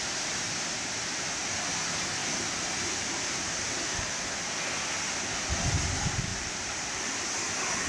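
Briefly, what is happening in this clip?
Burney Falls' waterfall pouring into its plunge pool: a steady, even rush of falling water. A few short low thumps cut in.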